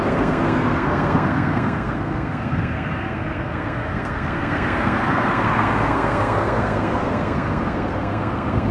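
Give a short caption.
Fertagus series 3500 double-deck electric multiple unit arriving at a station platform: a steady rumble of wheels and traction equipment that grows louder as it comes in.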